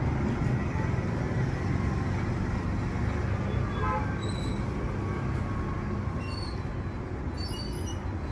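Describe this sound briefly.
Steady background rumble of road traffic, with a few light metallic clinks from small engine parts being handled.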